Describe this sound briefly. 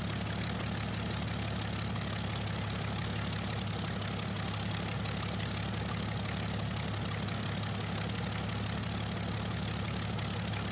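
Rolls-Royce Merlin V12 aero engine running on a ground test stand, a loud, steady, deep idle.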